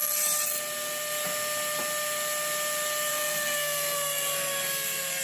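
Table saw idling with no wood in the blade, a steady whine that sags slightly in pitch, then changes suddenly to a quieter, lower hum near the end.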